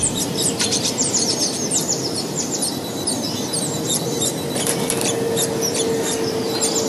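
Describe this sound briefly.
A chorus of small songbirds chirping and trilling, with many quick high chirps overlapping throughout.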